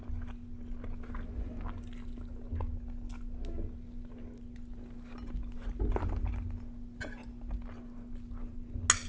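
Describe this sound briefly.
Close-miked chewing and biting of chicken on the bone.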